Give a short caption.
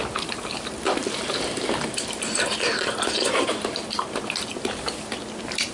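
A person chewing and crunching mouthfuls of yeolmu kimchi bibimbap, with many small mouth and utensil clicks.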